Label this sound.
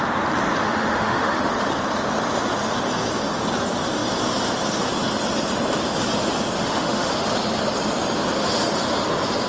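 helicopter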